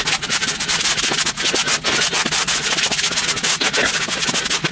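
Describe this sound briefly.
Soft-edged grout float scraping and rubbing pre-mixed grout across a hexagon tile floor: a continuous rasping with many small clicks and a few sharper knocks.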